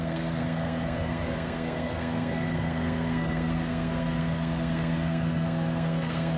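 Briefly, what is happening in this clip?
Glassblowing studio equipment: the furnace and glory-hole burner blowers hum as a steady low drone of several constant tones, with a couple of faint clinks of tools.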